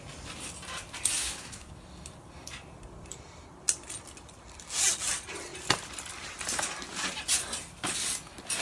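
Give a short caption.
Spring trampoline being jumped on.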